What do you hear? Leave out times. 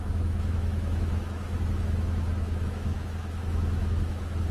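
The Pancar Mas II river boat's engine running at a steady cruising speed, a loud, even low drone with a deep hum under it, heard aboard.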